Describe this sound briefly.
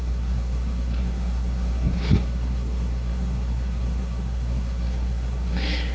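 Steady electrical mains hum on the audio line.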